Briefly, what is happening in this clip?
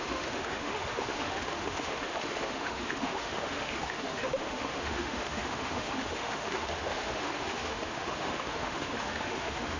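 Small, shallow stream flowing over rocks, a steady, even rush of water.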